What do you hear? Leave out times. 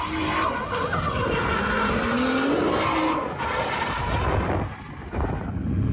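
Toyota 7M-GTE turbocharged inline-six in a BMW E36 drift car, revving up and down repeatedly through drifts, with tyres squealing and sliding.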